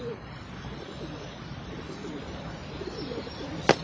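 Pigeons cooing, several overlapping low, wavering calls, with a single sharp click about four seconds in.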